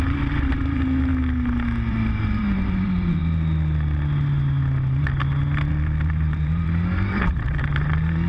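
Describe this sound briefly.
Motorcycle engine heard from an onboard camera: a low rumble at a standstill.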